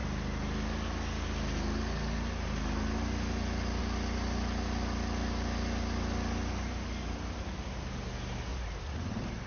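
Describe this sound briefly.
Argo all-terrain vehicle's engine running under load as it drives through mud, its note shifting in pitch a few times as the throttle changes.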